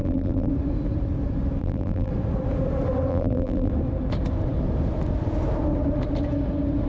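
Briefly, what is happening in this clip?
Steady wind rumble on a helmet or handlebar microphone while riding a bicycle.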